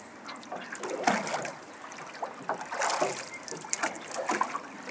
tondatei.de: nonnenhorn, paddeln, bodensee
ruderboot, see, wasser, plätschern